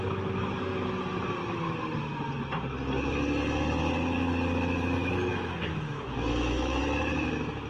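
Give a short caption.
Caterpillar D6R XL crawler bulldozer's diesel engine running under load.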